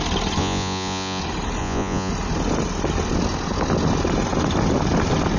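Swaraj farm tractors' diesel engines running at idle side by side. From about halfway on, a loader bucket tips soil into the trolley, adding a rush of pouring earth.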